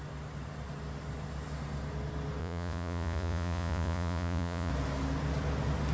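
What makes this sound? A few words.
excavator engine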